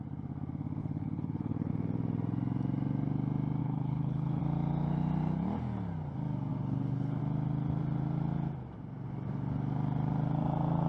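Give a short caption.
2013 Triumph America's 865cc parallel-twin engine under way, heard through a helmet-mounted microphone.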